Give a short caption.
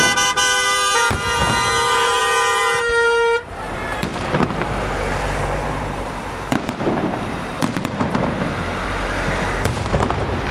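Aerial fireworks display.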